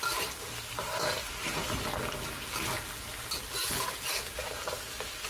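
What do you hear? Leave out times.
Steamed lobster pieces sizzling in hot oil and sauce in a wok, stirred with a metal spatula that scrapes and knocks against the pan again and again.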